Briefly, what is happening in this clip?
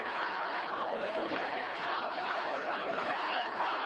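Large crowd of demonstrators, many voices talking and calling out at once in a dense, steady crowd noise.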